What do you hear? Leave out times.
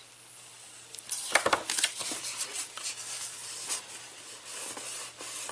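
Paper being handled at a craft desk.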